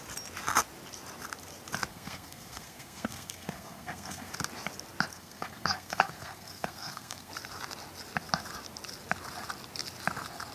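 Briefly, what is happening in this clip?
A Shiba Inu–Schipperke mix puppy chewing a tennis ball up close: irregular crunching and clicking bites of teeth on the ball's felt and rubber.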